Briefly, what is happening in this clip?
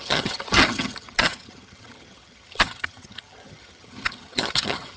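A small hand saw cutting through a dry branch in quick, steady back-and-forth strokes.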